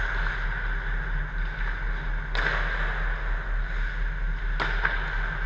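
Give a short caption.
Ice hockey skates scraping and carving on rink ice, with a few sharp clacks of sticks and puck, over a steady low hum in the rink.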